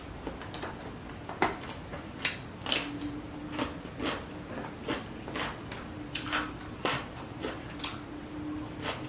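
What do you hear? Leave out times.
Close-up wet eating sounds: chewing, lip smacks and finger-licking on sauce-covered shrimp and crawfish from a seafood boil, heard as many short, irregular sharp clicks and smacks.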